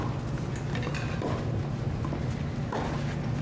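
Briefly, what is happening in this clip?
Tennis balls struck with racquets in a feeding drill.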